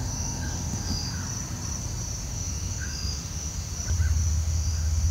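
A steady, high-pitched chorus of insects trilling, with short chirps repeating over it. A low rumble comes in about four seconds in.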